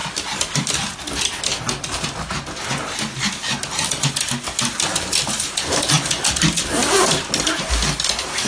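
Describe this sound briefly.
A small dog vocalising, with many light clicks and taps.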